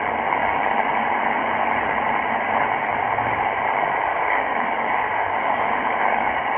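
Shortwave static from an XHDATA D-808 receiver's speaker, tuned to the 40-metre amateur band in LSB mode with no station transmitting. It is a steady hiss with no high treble.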